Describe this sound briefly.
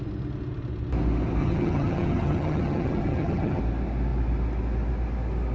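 Caterpillar mini excavator's diesel engine running.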